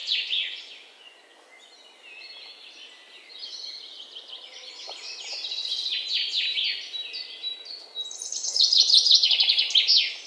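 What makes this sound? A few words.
bird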